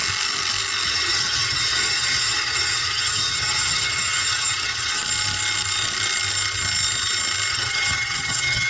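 A loud, continuous high ringing, alarm-like, on a film soundtrack. A low pulsing hum lies under it, and both cut off abruptly just before the end.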